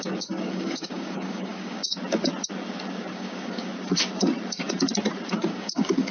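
Computer keyboard being typed on: a few separate key clicks, then a quicker run of keystrokes in the second half.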